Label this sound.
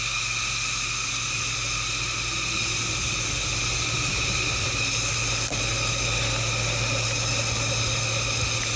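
SUV engine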